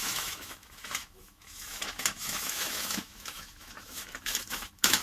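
Parcel packaging rustling and crinkling in bursts as it is handled and opened, with a few sharp crackles near the end.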